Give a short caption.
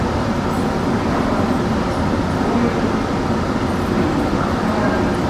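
Tsukuba Express TX-2000 series electric train running, heard from inside the cab: a steady rumble of wheels and motors, with a few sharp clicks from the track now and then.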